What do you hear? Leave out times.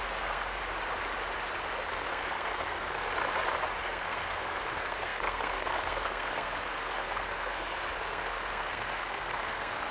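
Shallow creek water running steadily over gravel and stones.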